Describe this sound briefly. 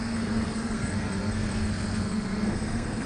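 F450 quadcopter's four motors and propellers buzzing loudly as it lifts off and climbs, heard close up from its onboard camera.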